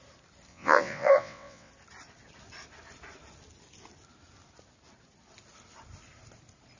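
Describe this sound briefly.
Dogs barking in play, in short bursts.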